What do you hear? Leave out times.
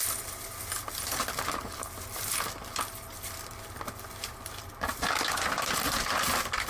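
Crinkling and rustling as costume pieces and plastic storage bags are handled and packed, with scattered light clicks.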